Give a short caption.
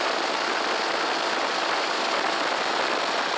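Motorcycle riding at a steady speed: a constant engine drone under a heavy rush of wind on the microphone.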